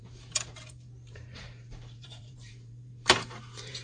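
Plastic parts of an Epson WorkForce WF-2650 printhead carriage being handled by hand: a light click about half a second in and a sharp plastic click a little after three seconds.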